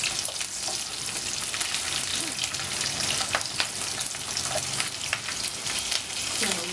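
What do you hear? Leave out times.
Green chillies, onion, ginger and garlic sizzling in hot mustard oil in a nonstick frying pan, with a steady hiss and many small crackles of spitting oil, while a slotted spatula stirs them.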